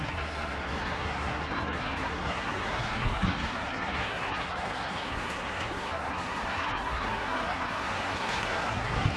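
Traffic passing on wet roads, a steady hiss of tyres on the wet tarmac, with wind buffeting the microphone.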